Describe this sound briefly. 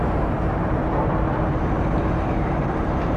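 Steady low mechanical noise of the berthed ferry and harbour machinery.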